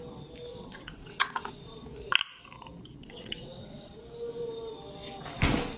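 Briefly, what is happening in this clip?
A few light clicks and knocks.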